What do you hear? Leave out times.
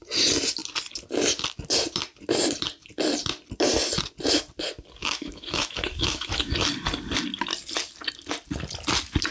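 Close-miked eating sounds of spicy black bean instant noodles: continuous chewing and mouth smacks.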